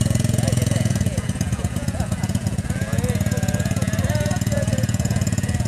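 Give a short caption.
A small motorcycle engine running slowly amid outdoor crowd voices and shouting.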